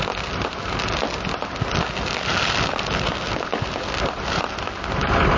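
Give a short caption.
Fireworks going off: a run of sharp bangs and crackles from bursting shells.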